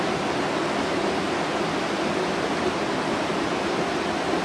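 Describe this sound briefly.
Creek water rushing steadily over rocks and rapids.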